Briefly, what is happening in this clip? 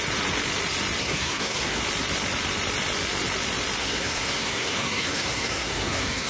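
Six-barrelled electric minigun firing one long continuous burst, its shots so fast they merge into a steady buzzing stream.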